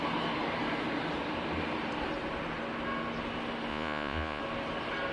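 Jet engines of a Boeing 787-10 taxiing, a steady rumble with a few faint held whining tones.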